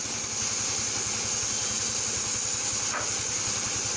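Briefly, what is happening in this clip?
Large vertical band saw running steadily while it rips albasia timber into boards.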